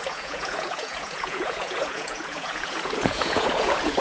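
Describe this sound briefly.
Small shallow stream running and rippling over stones.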